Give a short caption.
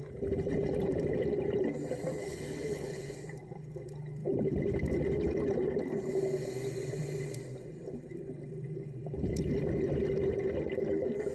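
A diver breathing underwater through a regulator: a low rush of exhaled bubbles.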